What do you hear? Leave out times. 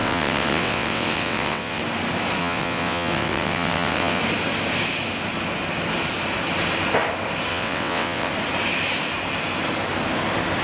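Caterpillar 385C excavator's diesel engine running steadily as the machine dumps a bucket of dirt into a dump truck and swings back into the pit to dig. A few sharp knocks stand out now and then.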